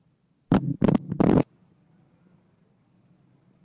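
Rumbling noise right on the microphone: three loud bursts close together about a second in. A faint steady drone of distant go-kart engines runs underneath.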